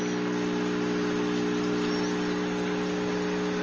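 Aquarium pump running with a steady hum and a constant high hiss.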